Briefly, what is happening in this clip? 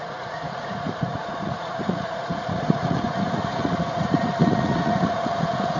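A machine's engine running with a steady whine over a rough low rumble, growing gradually louder.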